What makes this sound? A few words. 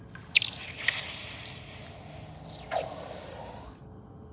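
water splashing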